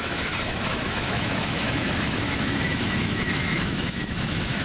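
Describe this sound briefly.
Class 52 steam locomotive passing close by under steam, its tender and passenger coaches rolling past on the rails in a loud, steady rumble.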